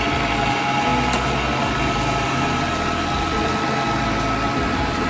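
Roidmi Eve Plus robot vacuum running: a steady hum from its suction fan and brushes, with a thin, steady whine above it.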